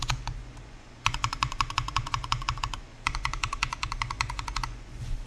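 Glorious GMMK mechanical keyboard fitted with lubed Tangerine linear switches being typed on fast, several keystrokes a second, in three quick runs with short pauses between them; the typing stops about a second before the end.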